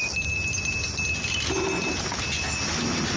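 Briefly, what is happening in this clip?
Glasses clinking and scattered short clicks over a steady high-pitched drone.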